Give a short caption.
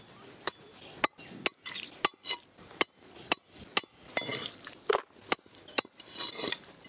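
Heavy meat cleaver chopping a country chicken into pieces on a wooden tree-stump block.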